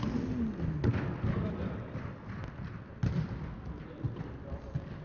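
A few scattered thumps of a futsal ball being kicked and bouncing on a sports-hall floor, with a drawn-out shout from a player near the start.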